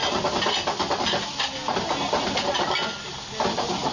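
Food sizzling in a frying pan over high heat while a metal utensil stirs it, with many quick clinks and scrapes against the pan.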